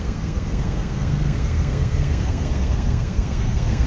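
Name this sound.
background noise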